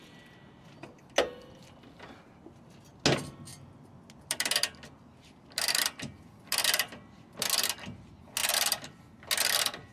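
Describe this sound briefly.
Socket ratchet undoing a 17 mm shock absorber mounting nut.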